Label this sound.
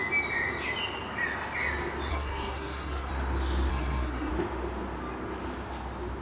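bird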